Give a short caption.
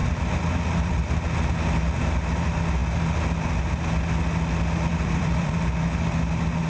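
Light aircraft's engine and propeller running at a steady cruise in flight, a constant droning hum with wind rush over the outside-mounted camera.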